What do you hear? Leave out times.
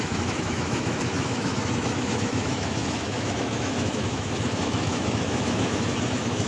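Rice harvesting machine running steadily under load, a loud, even mechanical noise from its engine and threshing works.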